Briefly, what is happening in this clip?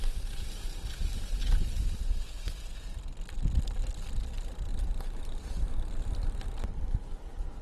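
Road bike rolling along a country road, with wind buffeting the camera microphone and tyre noise.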